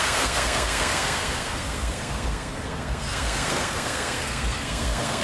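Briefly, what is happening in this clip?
Wind buffeting the microphone over the rush of sea surf, a gusty low rumble with steady noise above it.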